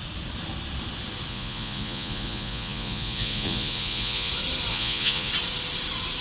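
ČD electric locomotive hauling an express train slowly past, a steady high-pitched whine over a low rumble that grows louder as it approaches.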